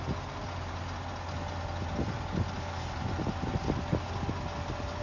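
Volvo wheeled excavator's diesel engine running steadily as the machine lifts and swings a loaded bucket of soil. A faint steady whine rides over the engine, and a few light knocks come in the middle.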